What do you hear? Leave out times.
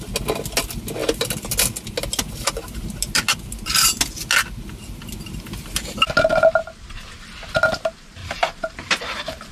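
Camp cooking handling sounds.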